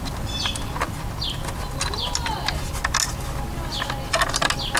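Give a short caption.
Scattered small clicks and clinks of a hex key and screws as a radiator guard is fastened to a motorcycle frame.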